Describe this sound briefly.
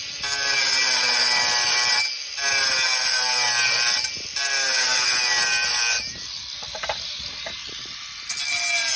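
Angle grinder grinding a recess into a concrete roof tile to clear a solar panel roof anchor.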